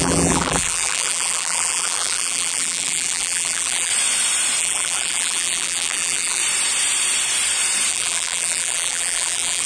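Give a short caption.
AVC 12 V centrifugal blower fan running.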